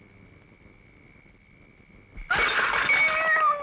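A cat yowling once, loudly, a little over two seconds in: a harsh screech lasting just over a second, its pitch falling at the end. Before it there is only a faint steady hum.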